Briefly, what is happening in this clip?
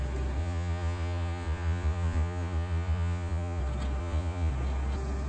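Sumitomo HA45W asphalt finisher's diesel engine running steadily during paving, a constant low drone with no change in speed.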